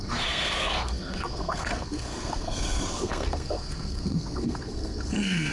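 Creek water sloshing and splashing around a person wading in it, in uneven washes with small knocks, and a short grunt near the end.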